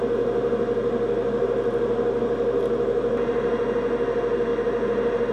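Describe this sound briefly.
Steady machine whir with a constant mid-pitched hum, no clicks or rhythm.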